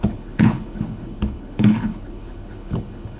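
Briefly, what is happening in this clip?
A utensil knocking and tapping against a cup of thick green smoothie as it is stirred, in about half a dozen sharp, irregular taps.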